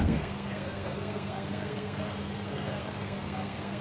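Steady low hum and background noise with faint distant voices, and a brief low thump right at the start.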